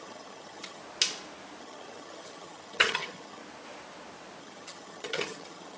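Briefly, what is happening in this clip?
Chopped ingredients dropped by hand into an empty plastic blender jar, loading it before blending.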